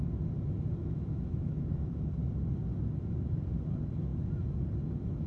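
Steady low rumble of an Airbus A350-900's Rolls-Royce Trent XWB engines and rushing air, heard inside the passenger cabin while the airliner climbs after takeoff.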